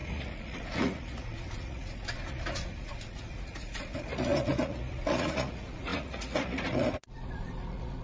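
JCB backhoe loader's diesel engine running steadily while its bucket tears at a concrete-and-brick building: repeated crashes of breaking masonry and falling rubble, heaviest from about three and a half to six and a half seconds in.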